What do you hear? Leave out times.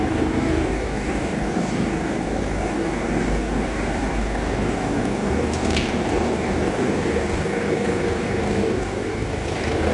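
Forklift engine running steadily.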